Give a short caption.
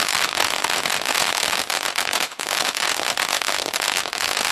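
Black Cat Wild Blue Yonder 200 g firework fountain spraying.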